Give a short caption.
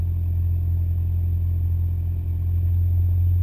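An off-road 4x4's engine pulling steadily under load as the vehicle climbs a snow slope, heard from the hood as a deep drone.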